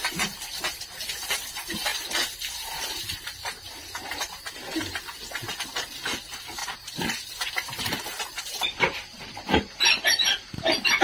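Pigs grunting over the splash of water from a hose onto the pen's floor. Near the end the water stops and a louder run of pig calls follows.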